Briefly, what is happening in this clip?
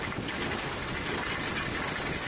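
Steady, loud rush of water and crushed iron ore washing through a wet vibrating screen and its chutes, with the machinery running underneath.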